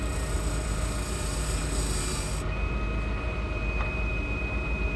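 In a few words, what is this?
wood lathe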